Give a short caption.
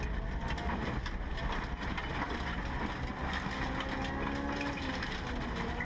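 Honda Civic's B16B VTEC four-cylinder engine heard from inside the caged cabin, revving up and falling back again and again as it is driven hard through the gears. Under it runs a constant loud crunching rush of gravel from the tyres.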